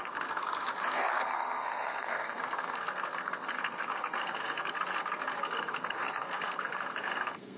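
Stock-car engines running just after firing up, a steady rough engine noise with a brief louder burst about one and a half seconds in; it cuts off suddenly about a second before the end.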